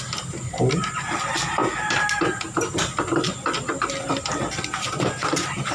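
Light, scattered metal clicks and clinks as a washer and small clutch parts are handled and slid onto the clutch shaft of an open motorcycle clutch.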